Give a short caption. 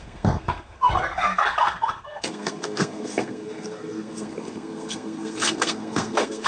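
Sharp thuds of a football being kicked, with faint voices.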